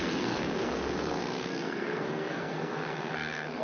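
A pack of grasstrack solo racing motorcycles, their 500cc single-cylinder engines at full throttle, making a loud continuous drone of several engines together as they race into the first corner.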